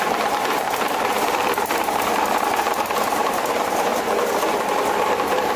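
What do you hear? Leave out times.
Broken electric desk fan running with a two-blade propeller.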